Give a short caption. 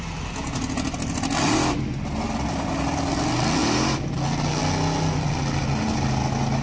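Monster truck engine revving hard and easing off again and again, its pitch rising and falling with each burst of throttle, with a few brief breaks in the sound.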